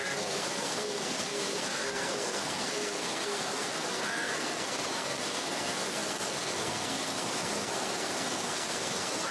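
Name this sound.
cat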